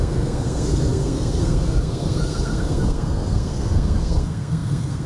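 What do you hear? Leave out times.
Jet aircraft engines running on the flight line: a steady low rumble.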